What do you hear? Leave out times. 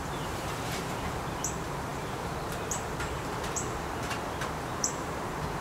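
A bird chirping: about six short, high chirps at uneven gaps, over a steady low hiss of room noise.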